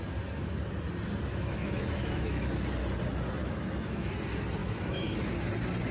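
Steady low rumble of background vehicle noise.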